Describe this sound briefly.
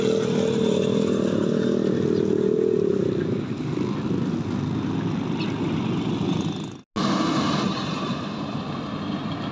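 An engine running steadily at an even speed.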